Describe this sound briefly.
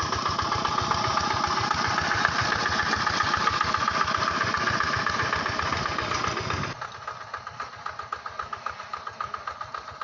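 A two-wheel hand tractor's single-cylinder diesel engine chugging with rapid, even firing strokes as it tills a muddy rice paddy.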